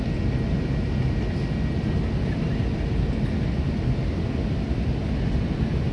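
Steady low rumble of an Airbus A330's engines and airflow heard inside the aircraft on final approach, with a faint steady high whine.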